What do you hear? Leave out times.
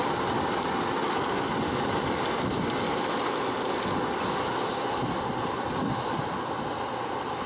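Case IH Quadtrac 620 tractor's diesel engine working under load as it pulls a Horsch Tiger disc cultivator through the soil, with the noise of the cultivator's discs.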